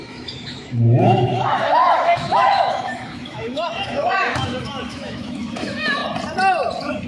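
Shouted calls from players and onlookers during a pickup basketball game, loudest a second or two in, over a basketball bouncing on the concrete court.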